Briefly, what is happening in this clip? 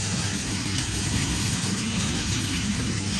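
Kitchen range hood fan humming steadily over steaks sizzling in a frying pan.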